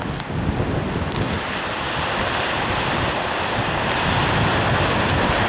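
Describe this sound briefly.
Sea waves washing on the shore, with wind buffeting the microphone.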